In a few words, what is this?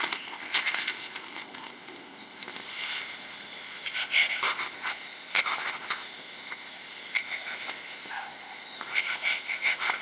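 object handling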